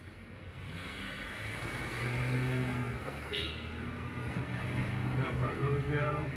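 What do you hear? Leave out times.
Car heard from inside the cabin while driving.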